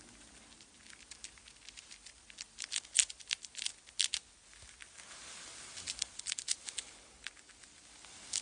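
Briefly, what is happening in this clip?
Dwarf hamster nibbling a Cheerio held in its paws.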